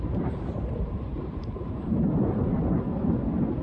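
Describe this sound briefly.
Wind buffeting the camera microphone on a moving bicycle.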